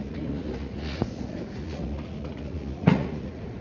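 Market background: a steady murmur of distant voices and bustle, with a faint click a little past one second and a short, louder thump about three seconds in.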